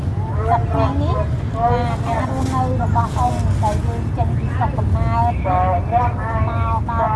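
Continuous talking over a steady low background rumble.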